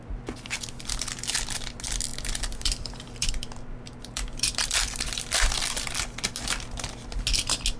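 Foil trading-card pack wrapper being torn open and crinkled by hand: a run of crackling rustles with one sharp crackle a little past the middle.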